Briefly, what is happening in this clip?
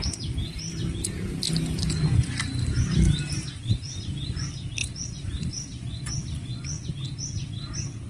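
A cat chewing a small whole fish off a plate, small wet clicks and crunches, over a steady low hum and short high chirps repeating in the background.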